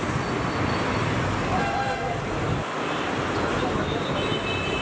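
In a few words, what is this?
traffic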